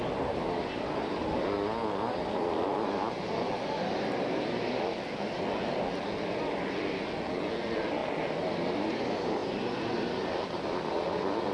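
Motocross bikes with 500cc two-stroke engines racing round the track. Their engines make a continuous drone that rises and falls in pitch as the riders rev through the course.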